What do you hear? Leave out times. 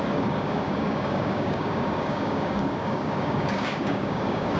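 Jōban Line electric train running at speed, heard from inside the passenger car.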